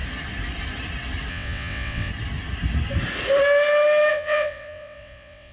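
Southern Railway Battle of Britain class steam locomotive 34067 Tangmere hissing steam, then sounding its steam whistle: one blast of about a second, followed at once by a short toot.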